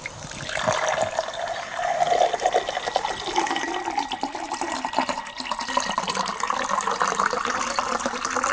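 Water pouring steadily into a glass, the note rising slowly as it fills.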